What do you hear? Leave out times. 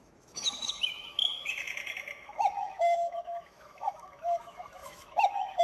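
Battery cuckoo clock movement playing its recorded call.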